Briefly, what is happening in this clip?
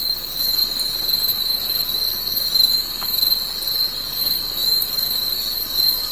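Night chorus of crickets and other insects: a steady, shrill, pulsing trill at two high pitches.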